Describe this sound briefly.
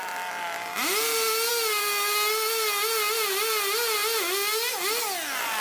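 Chainsaw cutting lengthwise along a wooden slab, its wavering whine dipping under load.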